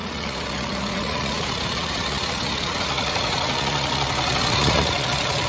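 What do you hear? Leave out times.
The 2000 Ford Telsta SU36 bucket truck's engine idling steadily, heard close up at the engine bay.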